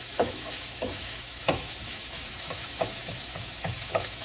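Sliced onions sizzling in oil in a frying pan while a wooden spatula stirs them, with a scrape or knock against the pan every second or so.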